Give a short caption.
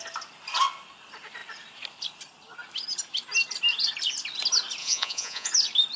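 Small songbirds chirping and singing, several at once with overlapping trills.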